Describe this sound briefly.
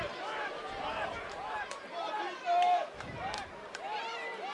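Football game crowd: many overlapping voices shouting and chattering at once.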